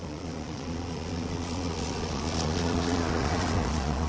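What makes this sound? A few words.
ambient noise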